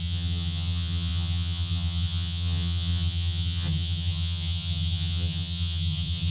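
Steady high hiss of a summer insect chorus across an open field, over a low steady rumble.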